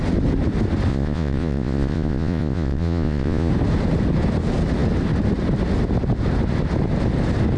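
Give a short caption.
Steady, deep rushing road and wind noise of a car driving, with wind on the microphone; it holds even throughout.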